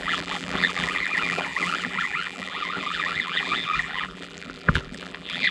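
A flock of birds calling, a continuous chatter of many short high calls that eases off about four seconds in and picks up again. A single sharp knock about four and a half seconds in.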